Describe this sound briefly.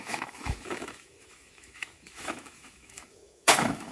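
Dong leaves and their stalks rustling and crinkling as they are handled and bundled, in uneven bursts.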